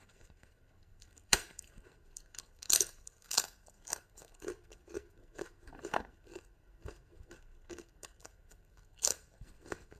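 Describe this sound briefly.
Close-up crunchy chewing of a crisp sesame rice cracker (bánh đa).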